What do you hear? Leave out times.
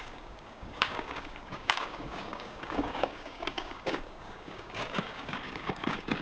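Footsteps crunching over loose stone rubble and dry brush, with irregular crackles and snaps of twigs underfoot.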